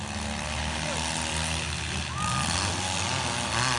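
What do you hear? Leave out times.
Four-cylinder demolition derby cars running hard, their engines revving up and down together.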